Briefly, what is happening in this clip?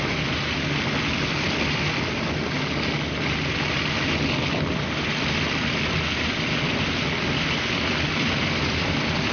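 Steady road and wind noise from a Honda Civic driving on a snow-covered, wet road: an even hiss over a low rumble.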